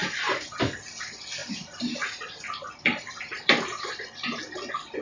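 Curry soup sloshing in a frying pan as a wooden spoon stirs it, with a few light knocks of the spoon against the pan.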